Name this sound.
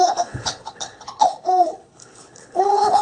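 baby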